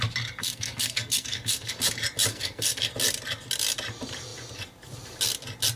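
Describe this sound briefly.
Ratcheting screwdriver backing out heat sink screws.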